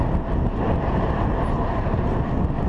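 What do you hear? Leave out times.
Wind rumbling over a chest-mounted action camera on a moving bicycle, mixed with tyre noise on asphalt, with a thin steady whine running underneath.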